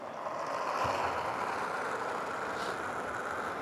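Granite curling stone being delivered and sliding over the ice, a steady rumble that swells about half a second in and then holds.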